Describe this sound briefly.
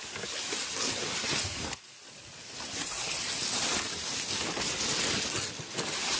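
Tall dry grass rustling and scraping against the phone as someone pushes through it.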